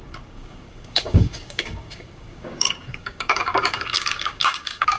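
Glass clinks and taps as a dropper bottle and a large glass water bottle are handled. There is a dull thump about a second in, then a quick run of clinking in the second half as the water in the bottle is stirred.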